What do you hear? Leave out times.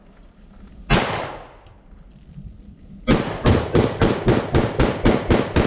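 Gunshots at targets.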